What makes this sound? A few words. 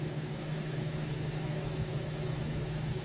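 spray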